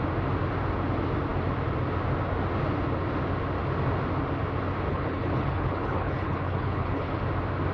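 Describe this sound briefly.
Steady road noise of a car driving at highway speed: tyre and wind noise over a low, even hum, unchanging throughout.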